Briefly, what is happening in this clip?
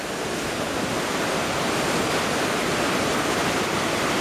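Whitewater rapids of the Magog River in high spring flow churning through the gorge.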